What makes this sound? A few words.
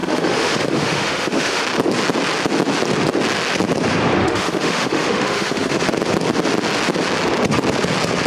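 fireworks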